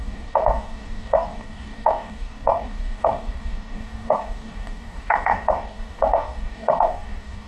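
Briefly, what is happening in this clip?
Lichess online chess move sounds.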